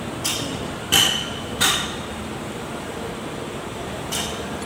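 Sharp metallic clinks of a box wrench and flat screwdriver working the locknut and adjusting screw on a valve rocker arm of a two-cylinder diesel engine while the tappet clearance is set: three clinks in the first two seconds, then two more near the end.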